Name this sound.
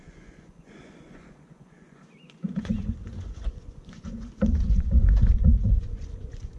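wind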